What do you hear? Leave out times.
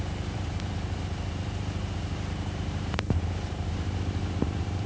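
Steady low hum with hiss under it, the background noise of an old film soundtrack. A sharp click comes late on, with a couple of fainter ticks before it.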